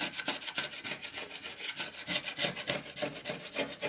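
Hand scraper rasping over a mahogany rudder in quick, short, repeated strokes, lifting old varnish off the wood.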